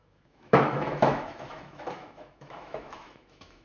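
Cardboard packaging box being handled and set down: two sharp knocks about a second in, then lighter taps and rustling of the box and lid.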